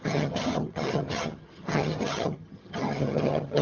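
Hand plane shaving a wooden board in about five quick strokes, each a rasping hiss with a short pause between, taking down the high ends of the board to true it.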